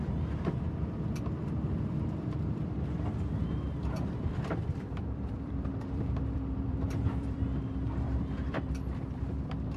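Scania plow truck running steadily under load as it pushes snow, heard from inside the cab: a continuous low rumble with a steady hum and scattered sharp clicks.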